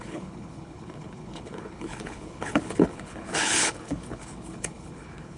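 Glove lace being pulled through the fingertip lacing holes of a baseball glove: a few short, scratchy rasps and light clicks, the loudest a brief rasp about halfway through.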